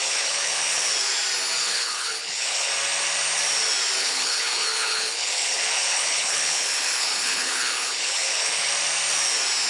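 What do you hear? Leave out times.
Right-angle grinder, held in a blade-sharpening jig, grinding the steel edge of a lawn mower blade.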